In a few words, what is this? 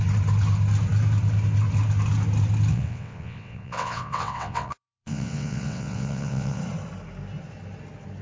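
car engine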